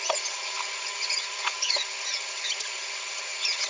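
A spoon scraping and clinking against a saucepan and bowls in short, scattered strokes, over a steady electric hum.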